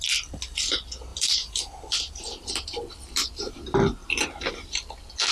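Close-miked chewing of a mouthful of potato samosa: a string of short, wet mouth clicks and smacks, with a duller knock about three and a half seconds in.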